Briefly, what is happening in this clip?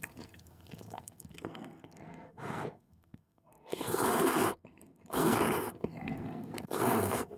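Close-miked eating: wet chewing clicks.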